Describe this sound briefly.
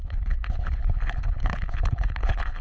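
Metal leash clip and tag rings on a small dog's collar jingling and clinking close to a back-mounted action camera as the dog trots along, over a low rumble of camera handling noise and street traffic.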